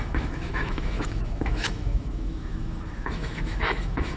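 Chalk writing on a chalkboard: faint short scratching strokes, with two sharp chalk taps against the board near the end.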